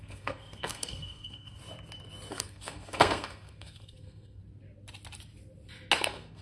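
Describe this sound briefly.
Hands handling boxed stationery sets and their plastic packaging: irregular taps, knocks and clicks of cardboard and plastic, with light rustling between them.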